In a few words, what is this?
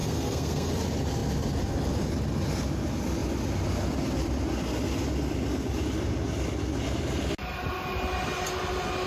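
freight train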